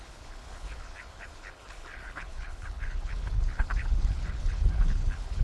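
A flock of ducks quacking, a busy run of short calls, thickest in the middle, with wind rumbling on the microphone and growing louder near the end.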